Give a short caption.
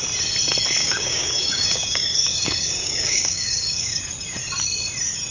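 Chorus of crickets and other night insects: a steady, high shrill with an even pulsing beat, and faint rustles and knocks at times.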